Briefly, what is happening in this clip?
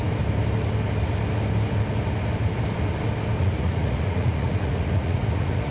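Cummins ISL9 diesel engine of a 2011 NABI 40-foot transit bus running steadily, heard from inside the bus.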